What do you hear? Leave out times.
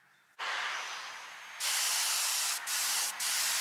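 Compressed-air spray gun hissing as it sprays a coating: a softer hiss first.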